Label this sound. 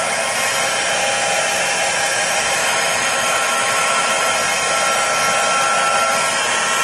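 heat gun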